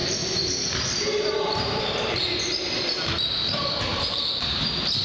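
Basketball game sounds in a large echoing sports hall: the ball bouncing on the wooden court amid players' and spectators' voices.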